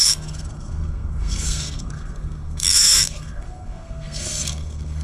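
Fly line being stripped in by hand through the fly rod's guides, a rhythmic series of swishing pulls about one every second and a half, retrieving the fly.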